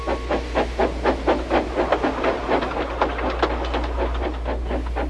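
Steam locomotive chuffing at speed: a fast, even run of puffs, several a second.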